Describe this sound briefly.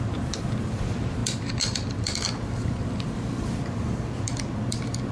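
Small clicks and rattles of Makeblock aluminium brackets, screws and wheel parts being handled and fitted together by hand.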